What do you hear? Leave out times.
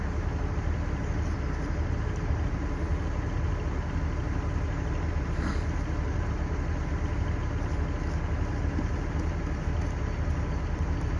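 Car engine idling steadily during a cold-weather warm-up, a low even rumble.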